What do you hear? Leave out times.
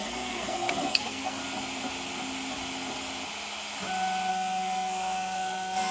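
Stepper motors of a Prusa i3 MK2S 3D printer whining as they drive the print head and bed through their moves, the pitch jumping with each move.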